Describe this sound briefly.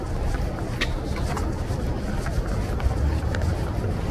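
Outdoor city ambience: a steady low rumble of traffic with faint distant voices and a few short clicks.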